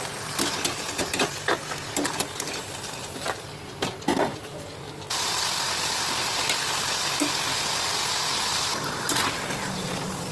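Corn tortilla chips deep-frying in hot oil, a steady sizzle, with scattered clicks and taps of a wire spider skimmer against the pan and the chips as they are stirred and lifted out. The sizzle is briefly quieter about three and a half seconds in, around the loudest tap.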